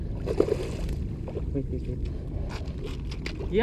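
Steady low rumble of wind on the microphone with water sloshing against a stone seawall, and a man's voice briefly near the end.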